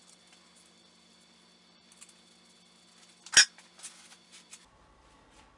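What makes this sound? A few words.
metal clank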